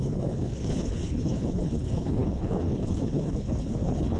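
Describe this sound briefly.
Wind rushing over the microphone and tyres rolling on slushy gravel as a gravel bike rides a snowy logging road.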